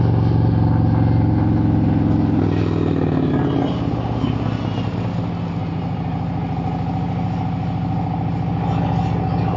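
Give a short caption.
2017 Harley-Davidson Road Glide Special's Milwaukee-Eight 107 V-twin idling with a fast, lumpy low beat.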